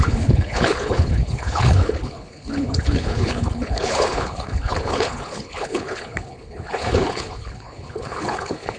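Sea water splashing and lapping in irregular washes that rise and fall.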